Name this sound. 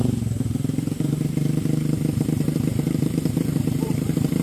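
engine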